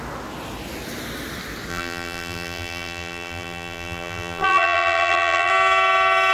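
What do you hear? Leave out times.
Electric locomotive EP05-23 approaching with a growing rumble.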